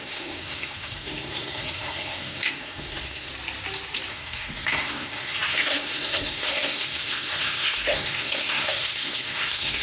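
Raw mango pieces sizzling in hot oil with a whole-spice tempering in a steel kadhai. From about halfway a metal spatula stirs them, scraping and clinking against the pan.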